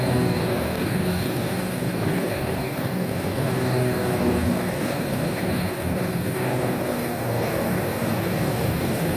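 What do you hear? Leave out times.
Piston aircraft engine running steadily with its cowling off, propeller turning, during a ground engine run.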